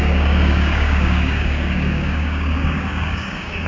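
A motor vehicle's engine running close by, a steady low rumble over street noise that fades away about three and a half seconds in.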